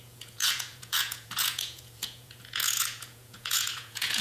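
Tombow glue runner being run across black cardstock in about six short strokes, spaced roughly half a second to a second apart, each laying down a strip of tape glue.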